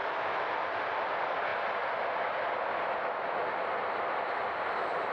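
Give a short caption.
Airbus A380's jet engines running, a loud steady roar with a faint whine.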